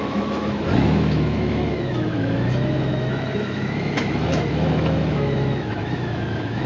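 Honda Gold Wing's flat-six engine pulling away from a stop: its note steps up sharply about half a second in, then runs steadily under light acceleration.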